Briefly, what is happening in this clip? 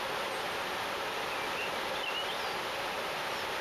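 Steady rushing of the Tisza river.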